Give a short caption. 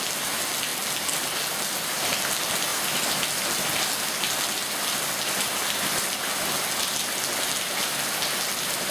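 Steady rain falling on paving and garden, an even hiss.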